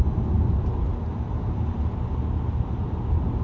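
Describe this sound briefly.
Steady low rumble of a car in motion, heard from inside the cabin.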